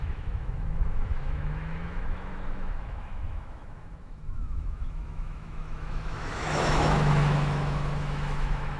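Honda Stepwagon Spada Hybrid's 2.0-litre four-cylinder engine running through an HKS Legamax Premium aftermarket exhaust as the minivan drives past, a steady low engine note throughout. Tyre and road noise swells as the van passes close about six and a half seconds in, the loudest part.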